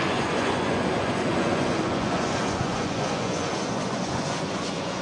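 Steady jet noise from an Airbus A340 airliner's four engines as it passes low on landing approach, slowly fading.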